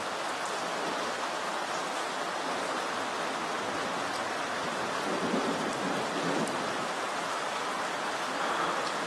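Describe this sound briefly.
Steady hiss of rain falling during a thunderstorm, with no thunder heard.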